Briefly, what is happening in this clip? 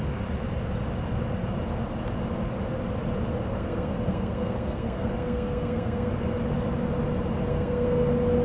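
Steady low rumble of vehicle engines and road traffic.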